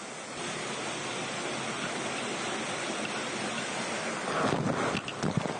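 Waterfall rushing and splashing into its pool as a dense, steady hiss that grows louder about half a second in. Near the end come a few closer, sharper splashes and knocks.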